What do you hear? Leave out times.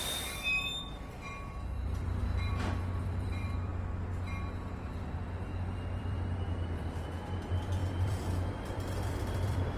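Diesel push-pull commuter train pulling into a station: a bell rings at an even beat over a high, steady wheel or brake squeal.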